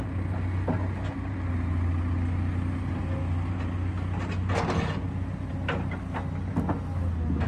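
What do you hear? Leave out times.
Volvo tracked excavator's diesel engine running steadily with the hydraulics working. Several bursts of clattering knocks as bucket loads of dirt and debris drop into a metal dump trailer.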